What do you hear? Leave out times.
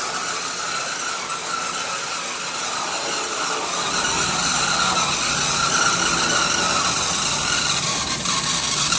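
A model train's diesel locomotive running along the track, its electric motor and wheels making a steady mechanical noise that grows louder as it passes close.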